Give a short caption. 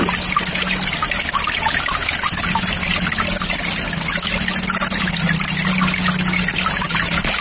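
Small stream trickling steadily.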